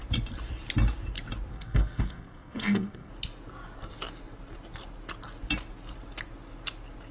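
A person chewing crispy fried food close to a microphone. Many small crisp clicks and crackles run throughout, with a few louder soft thumps, the biggest about half a second in.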